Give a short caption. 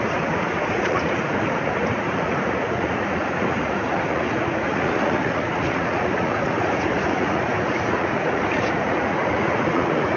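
Steady rushing of a wide, fast-flowing river, running evenly throughout.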